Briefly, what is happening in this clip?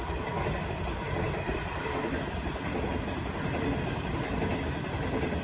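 Coal train of loaded-type hopper wagons rolling past: a steady, continuous rumble of steel wheels on the rails.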